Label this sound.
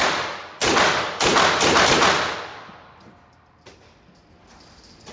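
pistol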